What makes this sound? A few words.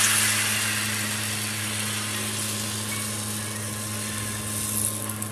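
frying pan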